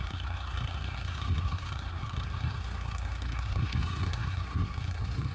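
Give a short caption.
Eicher 557 tractor's diesel engine running steadily while pulling a soil leveller, heard from a distance as a low drone.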